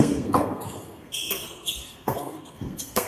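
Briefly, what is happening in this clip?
Badminton rally.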